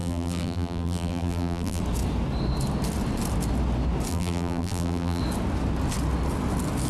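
Outdoor ambience: a steady low rumble, with a few short high chirps and scattered light ticks and rustles.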